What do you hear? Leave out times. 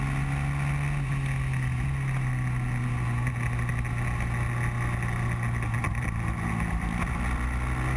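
Racing kart engine heard on board at speed, running continuously with its pitch sliding down and climbing again several times.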